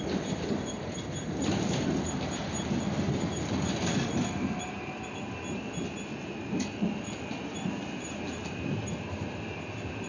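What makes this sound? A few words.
tram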